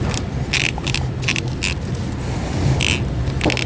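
Rubber vacuum hose being pushed and twisted by hand onto a plastic tee fitting: a string of short scrapes and rubbing sounds, about eight in four seconds, over a low steady hum.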